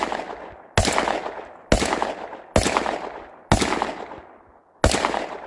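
Panzer EG200 12-gauge semi-automatic shotgun firing Remington 1 1/4 oz game loads in quick succession: six shots about a second apart, each followed by an echo that dies away.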